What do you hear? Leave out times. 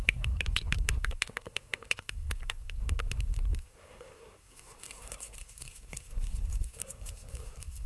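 Hands rubbing and brushing close over a foam-covered microphone.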